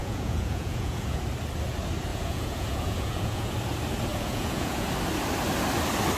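Swollen river in flood after heavy rain, its water rushing in a steady wash of noise over a low rumble; the rush grows louder over the last couple of seconds.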